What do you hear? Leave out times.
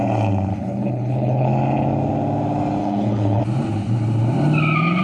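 A 1966 Plymouth Satellite's 426 Hemi V8 being driven slowly.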